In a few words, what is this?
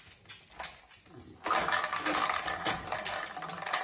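plastic bottle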